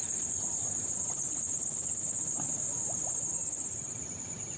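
Insects trilling in a steady, high-pitched, continuous chorus.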